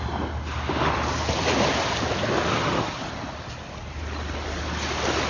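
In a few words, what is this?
ocean waves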